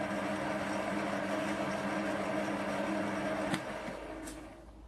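A small electric machine runs steadily with a hum and whir, then is switched off with a click about two-thirds of the way through and dies away over a second or so, with another faint click.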